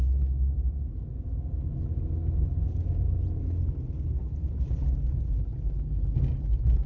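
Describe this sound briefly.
Motor vehicle running.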